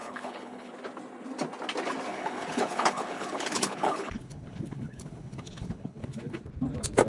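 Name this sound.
wood handling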